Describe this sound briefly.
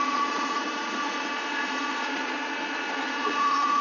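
Kubota compact tractor's diesel engine running at a steady throttle, with a steady high whine over it, while it drags a box blade along a gravel driveway.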